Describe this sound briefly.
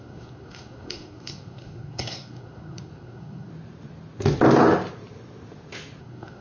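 Small metallic clicks and ticks of revolver parts being handled and fitted together.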